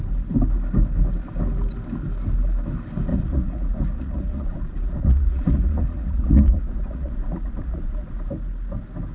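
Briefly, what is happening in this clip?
Water rushing and splashing against the hull of a kite-towed kayak under way, with wind buffeting the microphone in a heavy, gusting low rumble.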